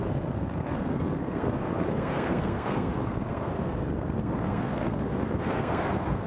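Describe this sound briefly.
Heavy wind buffeting the microphone of a camera carried fast down a powder-snow slope, mixed with the rushing hiss of snow under the rider, which swells now and then with the turns.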